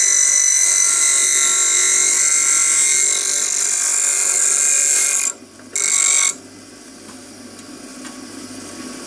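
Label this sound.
bench grinder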